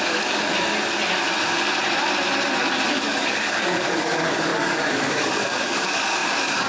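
Large rotating stone grinding wheel running steadily as a cloisonné vase is pressed against it, grinding the fired enamel surface smooth; a continuous, even machine noise.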